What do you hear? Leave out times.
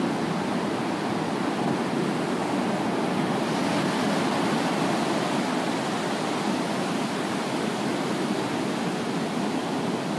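Ocean surf.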